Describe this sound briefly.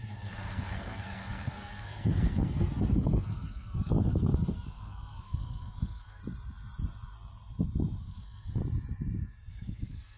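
Crop-spraying multirotor drone in flight.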